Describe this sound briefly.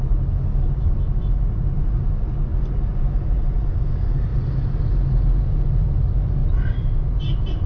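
Steady low road and engine rumble of a moving car, heard from inside the cabin.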